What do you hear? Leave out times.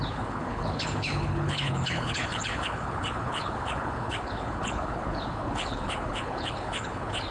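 Eastern gray squirrel barking.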